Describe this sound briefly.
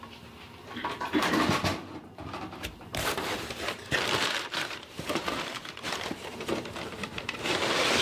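Crumpled brown packing paper rustling in irregular bursts as it is pulled out of a cardboard shipping box, with the box's cardboard flaps being handled.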